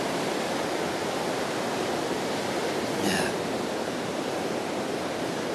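Glacier-fed river rushing steadily, with one brief high-pitched sound about two and a half seconds in.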